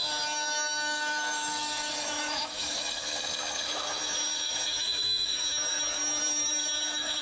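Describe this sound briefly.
Spindle of a 4-axis CNC router running, its cutter carving a wooden workpiece turning on the rotary axis: a steady whine of several tones over cutting hiss.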